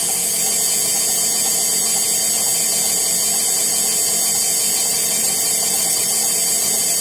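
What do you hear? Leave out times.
Hotpoint Ariston washing machine running with a steady hum, unchanging throughout.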